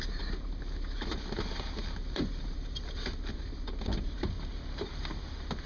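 A single 12-gauge shotgun shot and a second heavy thump, two sharp bangs about two seconds apart, over a steady low rumble.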